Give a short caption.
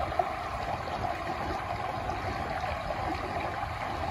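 Shallow creek water running over a rocky riffle: a faint, steady babble with small scattered pops.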